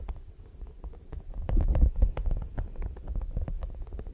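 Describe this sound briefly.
Soft spiky rubber puffer ball squeezed and rubbed right against a microphone.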